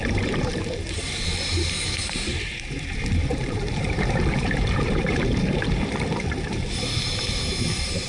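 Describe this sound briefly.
Scuba diver breathing through a regulator underwater.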